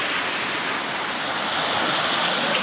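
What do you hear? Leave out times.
Small sea waves washing in over rocks at the shoreline.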